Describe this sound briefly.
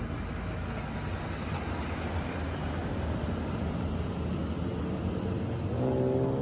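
Heavy-haul truck tractor's diesel engine running as it pulls a loaded low-loader trailer past, with tyre and road noise.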